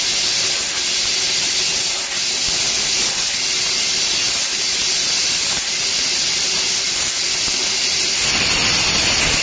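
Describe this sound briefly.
Fiber laser cutting 1.2 mm copper sheet.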